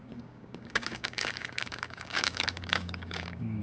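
A foil blind-bag pouch being torn open and crinkled by hand, a dense run of sharp crackles starting about a second in.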